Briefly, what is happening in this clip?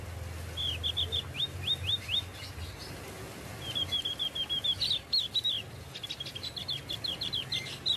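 Javan grey-throated white-eye (opior jawa) singing.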